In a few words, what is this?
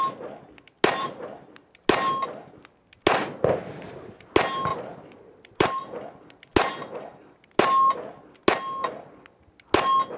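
pistol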